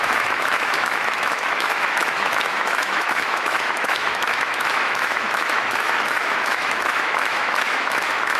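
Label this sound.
applause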